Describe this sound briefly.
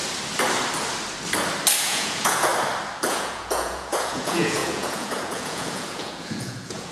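Table tennis rallies: the ball clicking back and forth off the rackets and table in quick runs of strikes.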